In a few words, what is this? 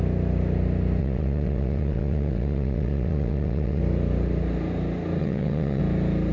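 engine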